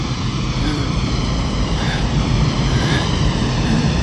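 Steady drone and rush of a jet aircraft, a Lockheed NF-104A, falling in a spin, with several held tones in the noise.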